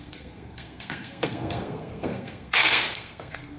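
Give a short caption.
Tabletop handling of a hot glue gun and cut-paper pieces: light paper rustles and clicks.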